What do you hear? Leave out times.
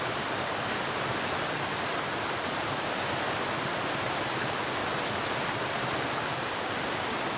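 Cascading waterfall: water rushing and splashing down over rocks in a steady, unbroken roar of white noise.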